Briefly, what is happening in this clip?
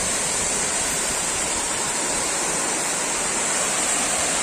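Sea surf on a sandy beach: waves breaking and washing in, heard as a steady, even rush.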